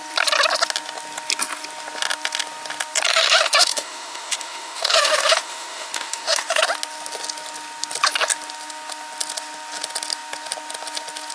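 Fingers scratching, clicking and tapping on a laptop's plastic chassis and small parts while the modem connector board of a ThinkPad T420 is worked loose. A faint steady hum runs underneath.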